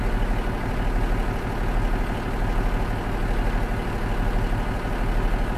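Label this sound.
diesel engine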